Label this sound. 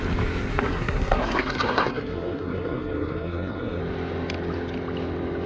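fish splash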